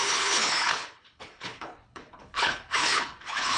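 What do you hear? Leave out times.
Cordless drill boring through steel plate where it meets a weld bead. The drill runs in several short bursts.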